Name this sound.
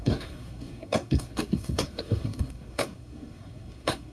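slime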